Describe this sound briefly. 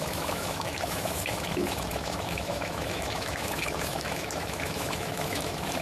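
Chicken curry gravy simmering in a pot on the stove, a steady bubbling hiss, with faint scattered crackles as crisp fried onions are crushed by hand and dropped into it.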